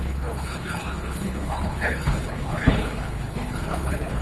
Zhongzheng Rd., 汐止區, .New Taipei City - Traditional markets